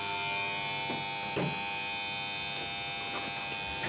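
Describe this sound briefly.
Corded electric hair clipper running with a steady buzz.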